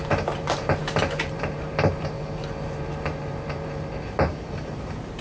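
Scattered light clicks and taps, the loudest a single click about four and a half seconds in, from hands handling equipment on a workbench, over a steady low electrical hum from the powered-up amplifier that fades near the end.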